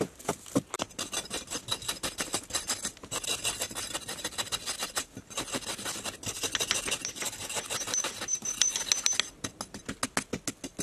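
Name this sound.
digging tool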